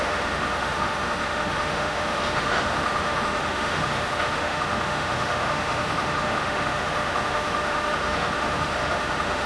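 An engine running steadily: an even drone with a faint steady hum above it.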